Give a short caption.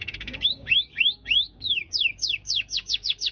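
White-rumped shama (murai batu) singing. It opens with a few short calls.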